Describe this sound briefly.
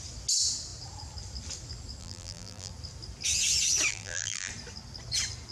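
Loud, high-pitched squealing animal calls over a steady, evenly pulsing insect chirr.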